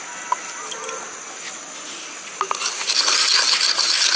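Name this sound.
pestle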